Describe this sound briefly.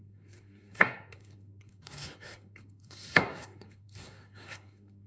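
Knife cutting vegetables on a cutting board.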